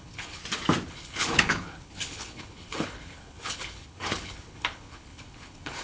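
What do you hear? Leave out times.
Iron hearth racking and grate being pulled out of a fireplace: a string of irregular metal clanks and scrapes.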